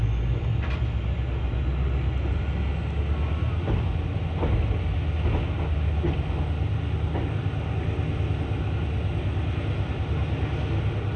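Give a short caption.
ICF passenger coach's wheels running on the track as the train pulls out of the station, heard from inside the coach.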